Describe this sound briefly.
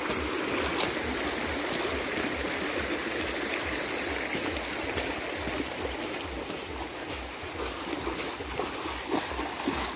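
Shallow, muddy river running over stones, with feet splashing through the water as people wade.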